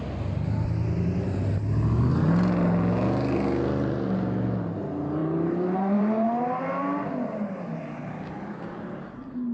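Engines of rally cars driving past close by. A Rezvani Tank SUV rumbles past at the start, its engine note swelling. About five seconds in, a Lexus LC coupe accelerates past, its engine note rising and then falling away.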